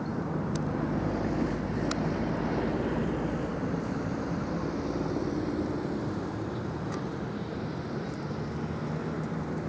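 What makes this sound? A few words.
road traffic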